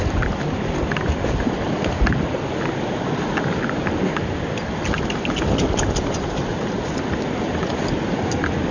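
Steady rush of a creek swollen by flooding rains, with scattered crackles of footsteps in dry leaf litter.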